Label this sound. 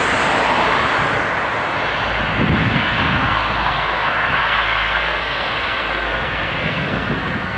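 jet engine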